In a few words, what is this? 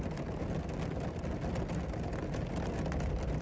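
vehicle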